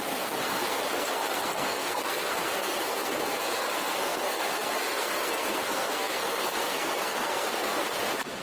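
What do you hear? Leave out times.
River water flowing and rushing steadily.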